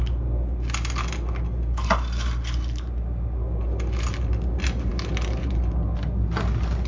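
Japanese-style coated peanuts being dropped and set by hand onto a plate: a run of small, irregular clicks and rattles, the sharpest about two seconds in, over a steady low hum.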